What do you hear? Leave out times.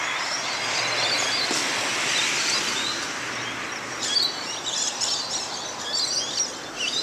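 Birds chirping over a steady hiss of road traffic.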